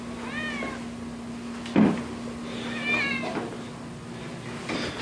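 A domestic cat meows twice, short calls that rise and fall in pitch, with a single sharp knock between them about one and a half seconds in.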